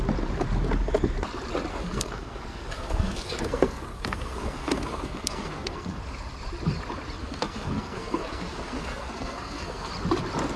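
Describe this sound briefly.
Water lapping and splashing against a kayak hull at sea.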